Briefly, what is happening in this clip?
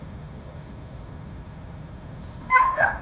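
A dog barking in quick runs.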